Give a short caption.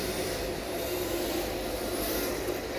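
A 1/10-scale rear-wheel-drive electric RC drift car (MST RMX 2.0) sliding on smooth concrete: its motor whines and its hard drift tyres scrub through the slides.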